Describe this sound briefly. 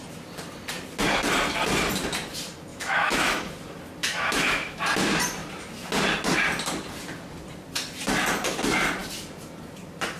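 Boxing gloves punching a hanging heavy bag in quick combinations of two to four blows.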